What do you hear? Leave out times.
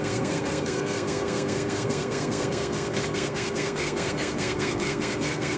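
Laser engraving machine raster-engraving a rubber stamp sheet: the head's drive buzzes in a fast, even pulse over a steady hum from the machine's fan and air supply.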